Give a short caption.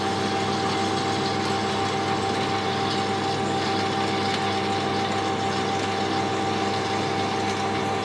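Metal lathe running while a twist drill in the tailstock bores through a spinning aluminium spacer: a steady hum of the motor and gearing with the hiss of the drill cutting.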